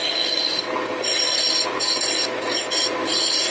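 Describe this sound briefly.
Wood lathe running with a steady hum while a turning tool cuts a spinning wooden pestle blank, giving a continuous scraping hiss of shavings coming off.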